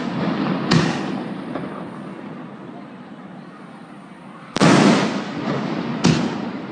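Aerial firework shells bursting overhead: a bang about a second in, a louder one about five seconds in and another soon after it. Each bang is followed by a long echoing tail that fades away.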